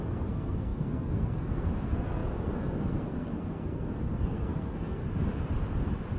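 Ocean surf breaking against a rocky shore, a steady rushing wash, with wind buffeting the microphone.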